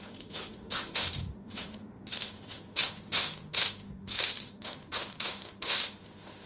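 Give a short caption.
Loose small metal screws clinking and rattling in a plastic bin as a gloved hand sifts through them.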